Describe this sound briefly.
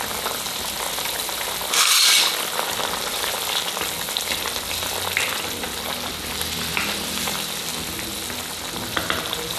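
Tomato masala for sev tamatar sizzling steadily in a pan, with scattered scrapes and clinks of a utensil against the pan.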